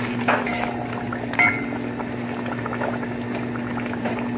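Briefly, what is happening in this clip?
Thick chicken masala simmering and bubbling in a metal pot.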